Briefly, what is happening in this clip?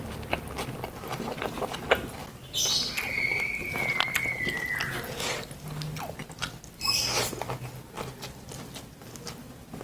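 Close-miked eating sounds: a person chewing a mouthful of rice with stir-fried green beans and corn, eaten by hand, with many small lip smacks and mouth clicks.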